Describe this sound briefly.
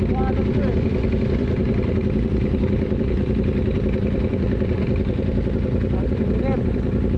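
Ducati Panigale V4 Speciale's V4 engine idling steadily in neutral while stopped.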